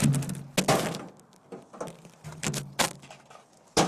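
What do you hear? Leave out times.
Scrap microwave ovens being smashed apart: irregular sharp cracks and crashes of breaking glass and metal, about half a dozen loud hits with smaller clatter between them.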